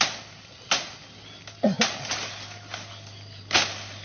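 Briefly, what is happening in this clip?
Dry brush and twigs snapping as they are pulled and broken by hand.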